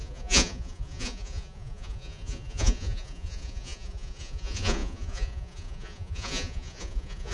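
Knocks and clicks from handling an LCD TV panel and its loosened frame as it is worked free: about six sharp clacks, spaced a second or two apart, over a steady low hum.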